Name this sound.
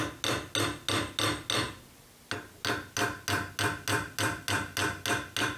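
hammer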